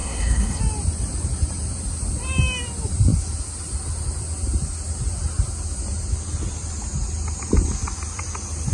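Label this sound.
cat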